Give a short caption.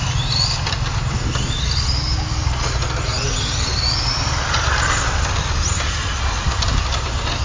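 Radio-controlled car driving around the track, its motor whine rising and falling in pitch again and again with the throttle, over a steady low rumble. The whine swells louder a few times as the car comes nearer.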